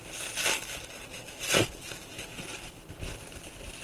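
Plastic packaging rustling and crinkling in short bursts as a replacement part is unwrapped by hand, the loudest burst a little under two seconds in.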